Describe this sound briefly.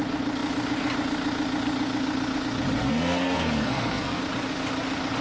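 Suzuki Sierra 4WD engine running steadily at low revs as the vehicle crawls down a rock ledge.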